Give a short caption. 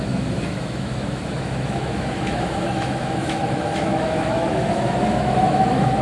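Delhi Metro train running in the tunnel, heard from inside the carriage.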